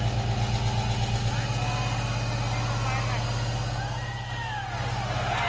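Loud, deep bass drone with a fast pulse from a DJ sound system, stopping abruptly near the end, with a crowd's shouts over it.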